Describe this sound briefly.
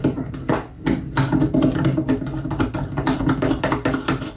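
Small metallic clicks and rattles as a torch holder is loosened and worked off the annealing machine's metal top plate.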